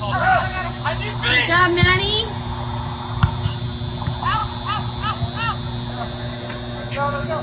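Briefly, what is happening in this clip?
Soccer players shouting and calling to each other across the field in short, distant calls, with a few sharp thuds.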